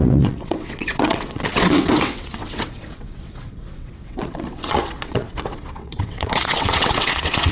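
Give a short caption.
Plastic wrap torn and crumpled off a cardboard trading-card box.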